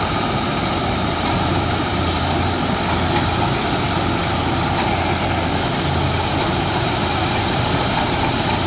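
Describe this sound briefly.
Tractor-mounted combine harvester running as it cuts wheat.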